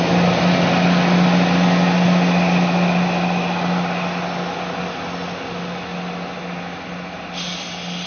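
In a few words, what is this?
diesel train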